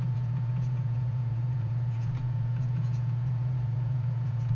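Steady low electrical hum in the recording, with a few faint ticks from a stylus writing on a tablet.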